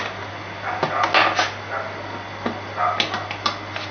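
Irregular clicks and knocks of cables and plugs being handled and connected on a wooden desk, the sharpest pair about one and a half seconds in, over a faint steady low hum.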